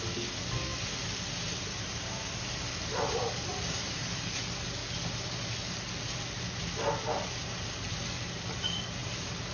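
Raw shrimp sizzling steadily in a hot nonstick frying pan as they are turned with metal tongs, with brief clatters of the tongs about three and seven seconds in.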